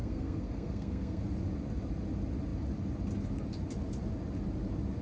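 Airliner jet engines and the rolling aircraft, heard from inside the passenger cabin as the plane moves along the runway: a loud, steady low rumble.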